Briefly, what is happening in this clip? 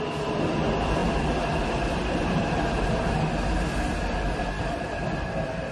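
A sustained rumbling, hissing subway-train sound with steady high-pitched tones over a low rumble.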